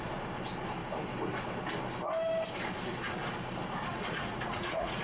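Inside a Nissan Diesel Space Runner RA city bus standing still with its diesel engine idling: a steady low engine hum with scattered rattles and clicks from the body, and one short beep about two seconds in.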